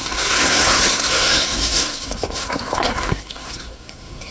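Tissue paper rustling and crinkling as it is pulled out of a gift bag, loudest for the first two seconds, then a couple of sharp taps about three seconds in.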